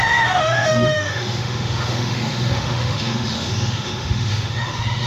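A rooster crows once, a call of about a second right at the start that falls in pitch at its end, over a steady low hum.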